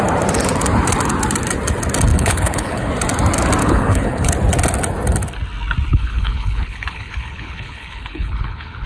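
Route Werks handlebar bag jiggling and rattling on its quick-release mount as a bicycle rolls over concrete pavement, a dense clatter of knocks ('crunk, crunk, crunk' over the cracks) along with tyre noise. The jiggle comes from play in the bag's mount. A little over halfway through, the sound cuts to quieter rumbling on gravel with only a few knocks.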